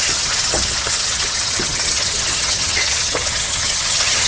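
Chicken breasts sizzling steadily as they brown in a frying pan, with a few faint ticks.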